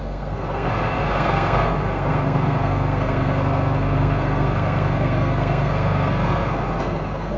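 Indesit front-loading washing machine running with its drum at rest between turns: a steady hum with a hiss. It rises about half a second in and falls away shortly before the drum turns again.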